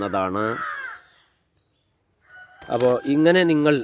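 A man's voice reciting an Arabic phrase in drawn-out, chant-like syllables, then pausing for about a second before starting the next phrase. A faint steady high tone runs under the second phrase.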